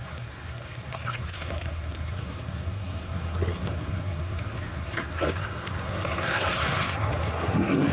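Water trickling and splashing in a koi holding tank as young koi are handled, over a steady low hum. Near the end a plastic tub of water is tipped out into the tank, with a splash and a knock.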